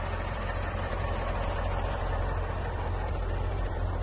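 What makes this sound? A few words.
truck engine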